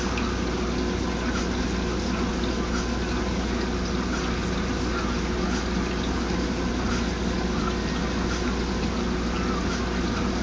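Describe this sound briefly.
Saltwater aquarium's water circulation: a steady pump hum under running, trickling water, unchanging throughout.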